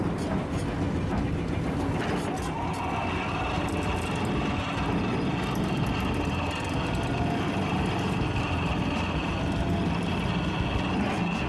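Excavator-mounted Xcentric Ripper JGXR 40, a hydraulically driven eccentric vibrating ripper, working into limestone: a steady loud mechanical drone of the machine under load with a high whine, mixed with crunching and scraping of breaking rock.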